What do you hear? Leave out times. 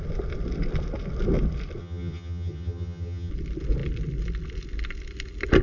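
Underwater sound picked up by a camera in its housing: a muffled low rumble of water and movement, with scattered sharp clicks and knocks.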